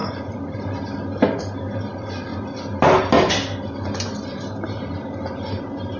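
A ceramic coffee cup clattering as it is handled at an espresso machine: a light clink about one and a half seconds in, then two sharp knocks close together a little past halfway, and a fainter one just after.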